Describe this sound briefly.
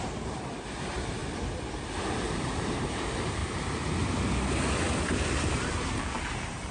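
A car ploughing through a deep flooded ford, pushing a bow wave.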